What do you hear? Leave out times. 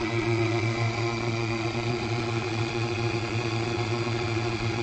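Multirotor drone's propellers whirring steadily in flight, several motor tones layered together.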